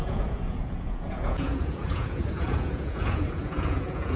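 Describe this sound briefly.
Modified tractor's diesel engine running steadily, with voices in the background.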